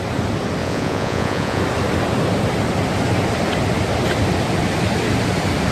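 Ocean surf breaking along a stony beach: a steady rushing wash of waves with no distinct single breaks.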